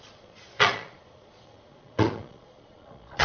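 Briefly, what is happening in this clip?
Doors or cupboard doors opening and closing off-camera.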